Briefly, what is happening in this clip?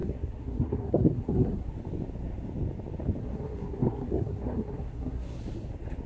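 Wind buffeting a phone's microphone outdoors at night: a low, uneven rumble that rises and falls in gusts.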